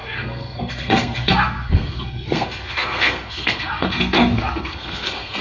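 A dog barking several times in short, separate barks, with a person's voice calling as the dog is chased.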